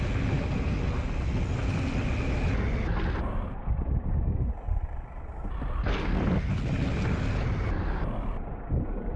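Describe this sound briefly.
Wind buffeting the microphone and the rumble of knobby mountain-bike tyres rolling fast over a dry dirt trail at about 15 to 19 mph. A strong low rumble runs throughout.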